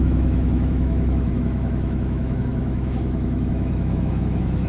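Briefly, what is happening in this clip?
Kenworth W900 semi truck's diesel engine running steadily under load at highway speed.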